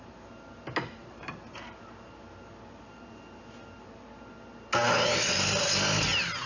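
A board knocks against the saw table and fence, then about five seconds in a DeWalt miter saw switches on abruptly and cuts through the board. After the cut the blade winds down with a falling whine.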